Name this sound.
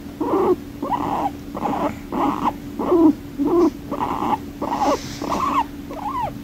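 guinea pig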